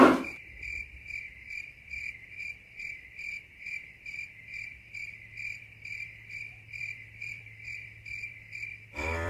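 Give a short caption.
A long, low call like a cow's moo, rising in pitch.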